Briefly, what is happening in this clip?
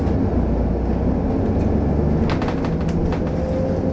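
Double-decker bus running along a street, heard from its upper deck: a steady low engine and road rumble.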